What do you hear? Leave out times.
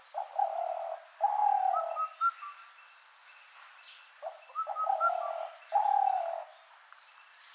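Wild birds calling.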